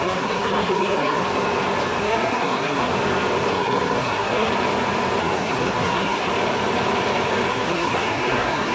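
Bridgeport Series II vertical mill's head running with its spindle turning, driven by the 4 HP main motor: a steady mechanical hum with a constant whine over it.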